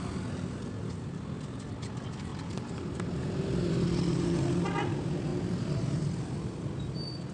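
Street traffic: a motor vehicle engine passes, loudest about three and a half to four and a half seconds in, over steady road noise.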